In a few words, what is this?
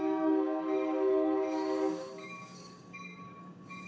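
train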